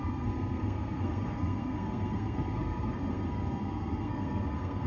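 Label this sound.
gas furnace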